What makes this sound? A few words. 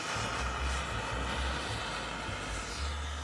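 gas flame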